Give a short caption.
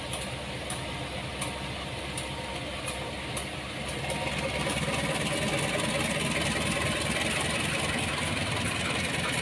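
KAI CC 203 diesel-electric locomotive sounding one short horn blast of several tones.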